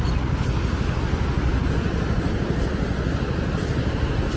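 Steady low rumble of wind buffeting the microphone, with the wash of breaking surf behind it.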